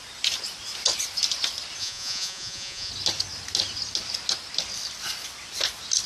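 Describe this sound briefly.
Irregular small clicks and scrapes of a screwdriver working against a plastic external TV aerial socket plate on a motorhome's side wall, the blade pushed through the socket's foam seal.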